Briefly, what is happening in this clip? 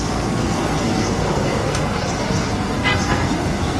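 Tractor diesel engines running steadily as the tractors pull round balers rolling rice straw, a continuous low drone.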